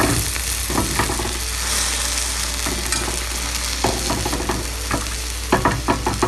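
Oil and ghee sizzling under a stuffed paratha frying in a hot pan, with scrapes and taps of a perforated metal spatula pressing it down. A quick run of spatula taps comes near the end.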